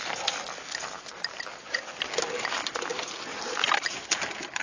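Fixed steel safety chain clinking and rattling against the rock as gloved hands grip and pull on it, mixed with scuffs of gloves and boots on rock. Irregular clicks, busiest and loudest near the end.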